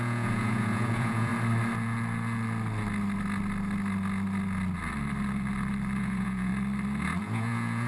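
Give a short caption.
The small engine of a 40-size R/C trainer plane running at high speed, its pitch creeping slightly higher.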